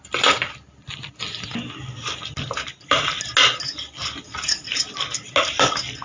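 A spoon stirring thick chana dal and sliced onion pakora batter in a steel bowl: an uneven series of scrapes and clicks against the metal.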